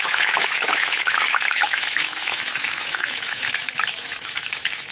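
Curry leaves deep-frying in hot oil: a dense, crackling sizzle that eases slightly as the leaves crisp.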